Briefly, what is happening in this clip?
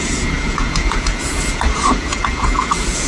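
Plastic stylus nib tapping and sliding on the drawing surface of a Parblo A610 Pro pen tablet.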